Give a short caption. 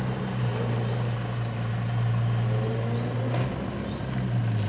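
Ferrari F40's twin-turbo V8 running at low revs as the car creeps along.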